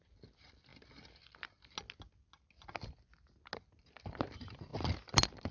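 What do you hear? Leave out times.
A cat chewing and crunching dry snacks close to the microphone, in irregular bursts of crackly crunches with quieter stretches between.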